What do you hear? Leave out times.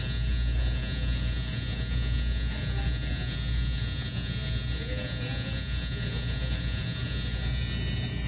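Pen-style permanent-makeup machine buzzing steadily as its needle cartridge works along an eyebrow.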